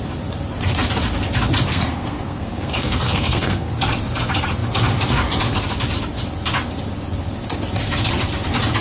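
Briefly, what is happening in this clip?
Scattered small clicks and taps of tweezers and a screwdriver against a smartphone's metal shield and frame and the table.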